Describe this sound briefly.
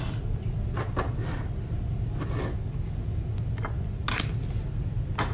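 Hard plastic card cases being moved and set into clear plastic display stands: scattered light scrapes and clicks.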